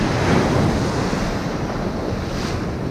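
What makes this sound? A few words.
ocean waves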